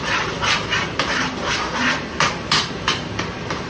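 Boiled potatoes being mashed with a utensil in a metal saucepan. The utensil makes repeated squishing scrapes, roughly two to three a second, with a few sharp knocks against the pan.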